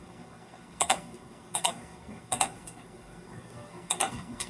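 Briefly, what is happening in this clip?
Computer mouse buttons clicking: faint, short clicks at irregular intervals, several in quick pairs.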